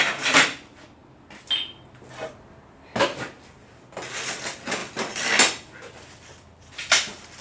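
Ceramic tiles clattering and clinking against each other as they are picked out of a stack and set down. There is a cluster of knocks at the start, another about two and a half seconds in, a longer rattling scrape around four and a half seconds in, and two more knocks near the end.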